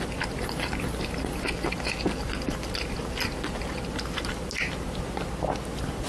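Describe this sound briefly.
Close-miked chewing of spicy Korean pork cartilage and chicken feet.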